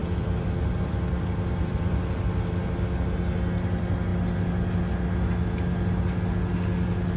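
Mitsubishi Electric StarMex MXY-4H33VG inverter multi-split outdoor unit running steadily, its compressor and condenser fan giving a constant hum with a low tone. It is working under the load of three indoor units.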